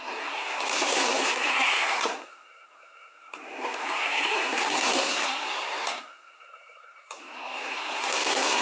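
Tenshodo HO-scale model of the JNR ED29 electric locomotive running under power, its small motor and drive whirring. This comes in three stretches, each building up over about two seconds and then cutting off sharply.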